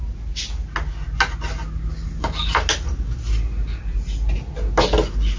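Scattered light clicks and taps of a cello top and a glue brush being handled on a workbench, with a sharp double click about three seconds in and a short rustle near the end, over a low steady hum.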